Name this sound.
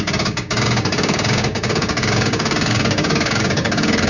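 machine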